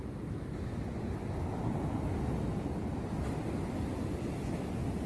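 Ocean surf breaking and washing up a sand beach: a steady rushing rumble that grows a little louder about one and a half seconds in.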